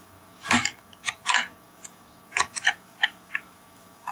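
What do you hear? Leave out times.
Computer keyboard keys and mouse buttons clicking: about a dozen sharp, separate clicks, some in quick pairs, as shortcuts are pressed and objects are picked and placed.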